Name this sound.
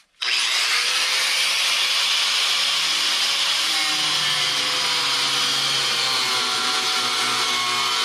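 angle grinder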